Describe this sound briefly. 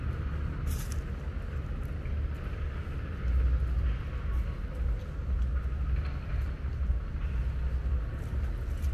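Steady low rumble of distant road traffic with a hiss of tyre noise, and faint clicks scattered throughout.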